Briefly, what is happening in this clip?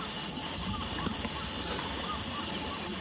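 Chorus of insects chirring steadily: one high continuous trill and a lower one pulsing on and off.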